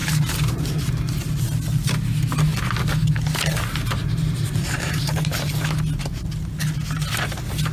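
Paper pages and card inserts of a handmade junk journal being handled and turned: scattered soft rustles and paper flicks over a steady low hum.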